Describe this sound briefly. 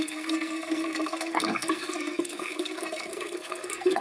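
Water running from a jerry can's tap into a stainless steel Kelly kettle.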